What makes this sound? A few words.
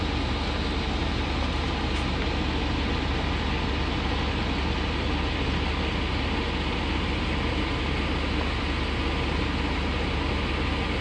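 ambient noise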